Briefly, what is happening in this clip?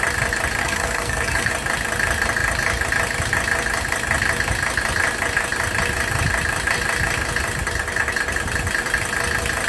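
Mercedes OM617 five-cylinder turbo diesel idling with diesel clatter while air is bled from its injector lines. It stumbles briefly each time an injector line fitting is cracked open, the sign that that cylinder is firing on its new nozzle.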